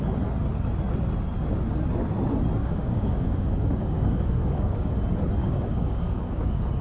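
Motorcycle riding at a steady speed, its engine running under a continuous low rumble of wind and road noise, with a faint high whine that creeps slightly upward near the end.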